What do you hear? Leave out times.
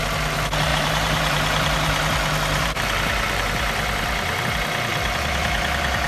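John Deere 3032 compact tractor's three-cylinder diesel engine idling steadily.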